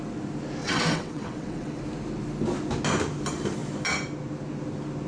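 Stainless-steel saucepan clanking against metal as it is handled: one clatter about a second in, a few knocks around three seconds, and a sharp, ringing clank near four seconds, over a steady hum.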